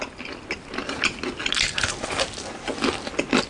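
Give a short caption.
A person biting into and chewing crispy spicy fried chicken, with irregular crunches of the breaded skin and chewing between bites.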